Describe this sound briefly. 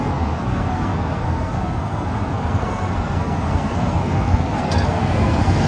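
City street traffic.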